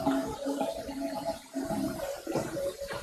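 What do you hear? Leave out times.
Wrestlers' feet shuffling and thudding on a foam wrestling mat as two wrestlers step in and grip up, with a steady low hum underneath.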